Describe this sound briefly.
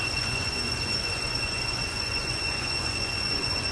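Insects droning steadily: a constant high-pitched whine held at one pitch, over a low background rumble.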